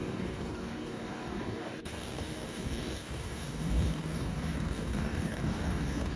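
Boat engine running steadily as the boat moves, with a low rumble under wind and water noise.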